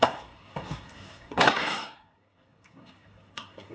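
Metal fork clicking and scraping in a Pot Pasta snack pot while eating: a few sharp clicks, a longer scrape about one and a half seconds in, then a quiet spell and more light clicks.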